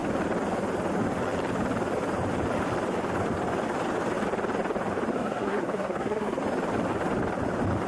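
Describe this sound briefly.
A light helicopter running steadily on a ship's deck.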